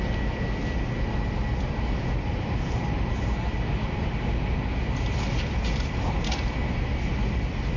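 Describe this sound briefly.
Steady low rumble of a moving passenger train heard from inside the carriage.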